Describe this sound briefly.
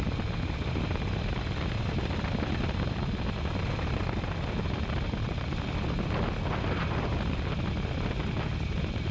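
Motorcycle engine running steadily at cruising speed, a constant low drone, with wind noise over the microphone.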